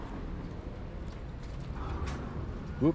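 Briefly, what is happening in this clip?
City street traffic: car engines running and passing by at close range.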